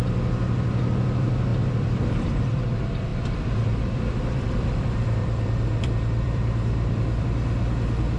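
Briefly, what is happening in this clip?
Steady low drone of a truck's engine and tyres at highway speed, heard from inside the cab.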